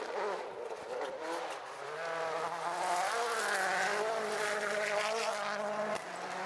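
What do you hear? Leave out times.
Turbocharged four-cylinder World Rally Cars at full speed on a gravel forest stage, engines revving up and down through the gears as one car approaches and passes.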